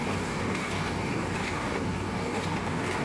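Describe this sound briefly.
Black beans and onions sizzling steadily in a nonstick frying pan as they are mashed, with a few faint taps and scrapes of the masher against the pan.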